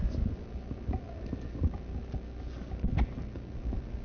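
Scattered knocks and thumps of people moving about and handling microphones and papers at the front of a church, with one loud thump about three seconds in.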